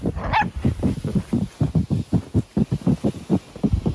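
A small Japanese Chin–Chihuahua mix dog playing in snow: quick, even thumping sounds, about five a second, and one short high squeak about half a second in.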